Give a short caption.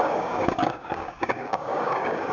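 Skateboard wheels rolling over a concrete skatepark, growing louder as the board comes closer.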